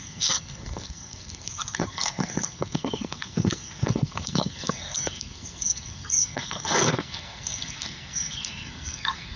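Hands squishing and slapping thick, wet masala marinade paste in a clay pot, a run of irregular wet clicks and squelches with a couple of longer smears.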